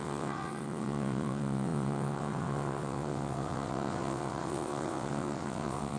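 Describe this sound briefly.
Telolet multi-tone air horns on passing Indonesian tour buses and a truck, sounding in held notes that step from pitch to pitch like a tune over heavy engine noise.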